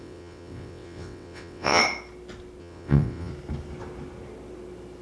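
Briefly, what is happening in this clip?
Kitchen handling sounds: two sharp clicks early, as a knife is set down on the stone countertop.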